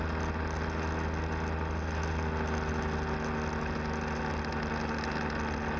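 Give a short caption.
Quicksilver Sport 2S ultralight's engine running steadily in flight.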